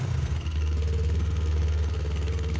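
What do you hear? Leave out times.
Kawasaki Z400's parallel-twin engine running through an SC Project slip-on exhaust with its silencer insert still fitted.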